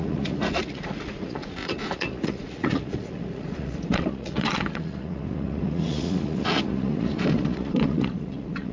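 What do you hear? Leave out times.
Pickup truck's 6.2-litre V8 running steadily, heard from inside the cab while plowing snow, with a string of sharp clunks and knocks from the truck and plow spread through it.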